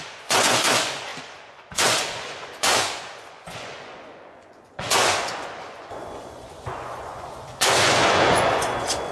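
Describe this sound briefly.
Gunshots.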